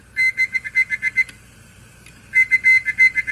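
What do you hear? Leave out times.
Failing Seagate 1TB hard drive, running with its lid off, chirping and whistling.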